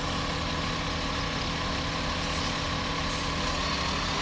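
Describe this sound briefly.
A farm tractor's diesel engine runs steadily.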